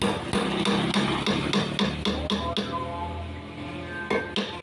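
Light hammer taps on a steel rod at a Yamaha Aerox 155 cylinder head, metal on metal with a short ring, about four taps a second: ten in a row, a pause of about a second and a half, then three more near the end.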